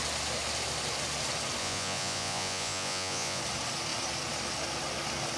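Small rock waterfall pouring into a garden koi pond: a steady rush of falling water, with a faint low hum underneath.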